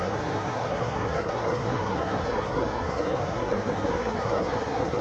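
A fishing boat's engine running steadily underway, heard from its deck: a constant drone with a steady humming tone.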